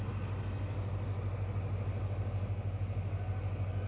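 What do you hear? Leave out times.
Pakistan Railways diesel-electric locomotive's engine running with a loud, steady low drone as the locomotive rolls slowly past close by, hauling passenger coaches.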